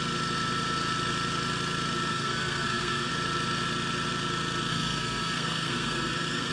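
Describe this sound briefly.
Scag zero-turn mower engine running steadily under load.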